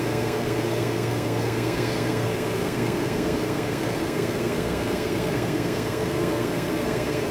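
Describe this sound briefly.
Steady whirring hum of an electric box fan.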